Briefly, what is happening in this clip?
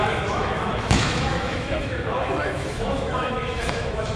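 Indistinct voices echoing in a large indoor sand-volleyball hall, with repeated dull thumps of a volleyball being struck during play and a few short high squeaks.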